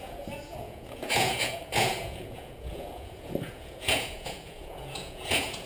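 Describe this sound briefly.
Footsteps on a stone staircase.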